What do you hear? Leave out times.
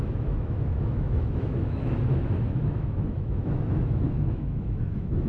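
R211A subway car running at speed, heard from inside the car: a steady rumble of wheels on rail.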